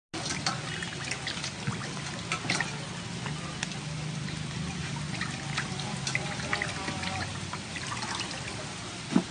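Hands rubbing and washing raw chicken gizzards in a stainless steel bowl of water: irregular sloshing, squelching and small splashes, with a couple of louder, sharper splashes near the end.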